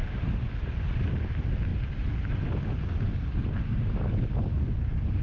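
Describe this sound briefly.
Heavy wind buffeting the microphone of a camera on a mountain bike riding fast downhill, a steady low rumble. Under it, a steady hiss of knobby tyres rolling over loose gravel and dirt, with a few faint rattles.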